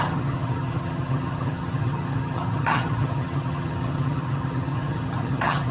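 Steady low hum with three short hissing puffs, about three seconds apart.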